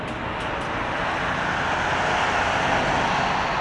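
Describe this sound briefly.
Airbus A320 jet airliner on approach.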